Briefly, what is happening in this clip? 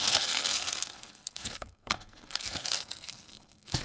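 Clear slime packed with small beads being squeezed and pressed by hand.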